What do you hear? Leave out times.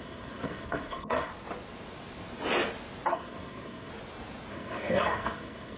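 Hand tools and metal parts being handled on a workbench around an amplifier's steel chassis. There are scattered sharp clicks and knocks.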